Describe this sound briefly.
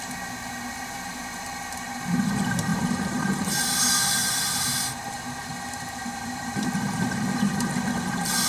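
A scuba diver breathing through a regulator underwater: the low rumble of exhaled bubbles.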